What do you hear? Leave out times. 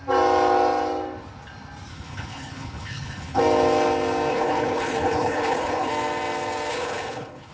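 Freight locomotive's air horn sounding the grade-crossing signal: two long blasts, a short one and a final long one, each a chord of several tones.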